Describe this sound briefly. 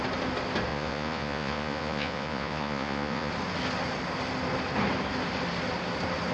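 Heavy tracked demolition excavators at work: a steady diesel engine hum under continuous crunching and clanking of debris, with a few louder knocks scattered through.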